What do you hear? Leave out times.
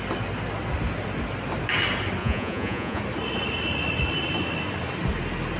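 Steady background rumble and hiss, over the soft sounds of hands folding chopped walnuts into brownie batter in a steel bowl.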